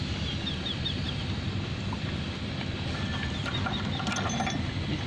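Steady low engine rumble of the tug, with a few light metallic clinks of the fender chain and shackle being handled about four and a half seconds in. Faint quick high chirps sound twice in the background.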